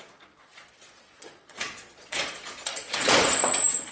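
An apartment door being opened and handled, with bumps and rustling. The first part is faint clicks, and the noise grows loudest about three seconds in.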